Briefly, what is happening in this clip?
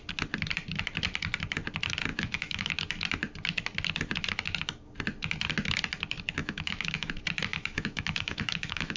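Typing on a Monsgeek M3 mechanical keyboard fitted with YUNZII Milk linear switches, factory-lubed: a dense, steady run of keystrokes broken by a few brief pauses.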